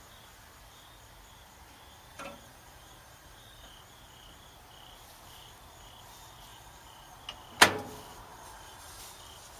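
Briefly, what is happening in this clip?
Insects chirping in a steady pulsing rhythm.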